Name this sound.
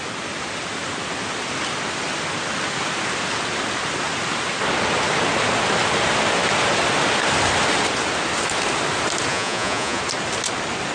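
banana peeling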